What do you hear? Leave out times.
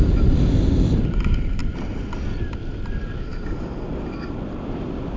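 Wind buffeting the microphone of a camera carried through the air on a paraglider in flight.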